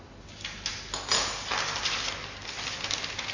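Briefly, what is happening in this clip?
A few faint clicks.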